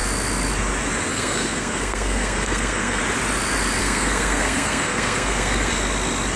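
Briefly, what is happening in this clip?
EF66 electric freight locomotive approaching slowly with a train of unpowered passenger cars in tow: a steady rumble of the locomotive and its wheels on the rails.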